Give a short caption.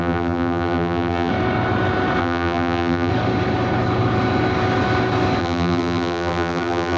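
GE ET44C4 diesel-electric locomotives running under load at the head of a freight train, their V12 GEVO engines droning with a steady whine.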